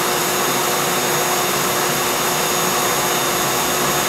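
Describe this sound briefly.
Steady machinery hum and hiss on a railway station platform, with a constant whine and no change in level: standing-train and station equipment ambience.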